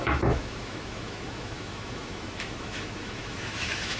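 Two quick knocks of something set down on a wooden workbench, then quiet room tone with a few faint handling rustles.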